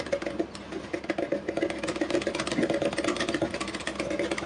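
Metal wire whisk rattling in rapid, uneven clicks against a ceramic bowl while stirring yeast and sugar into warm water.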